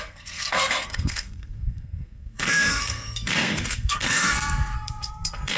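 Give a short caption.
Rifle fired in quick succession at steel plate targets.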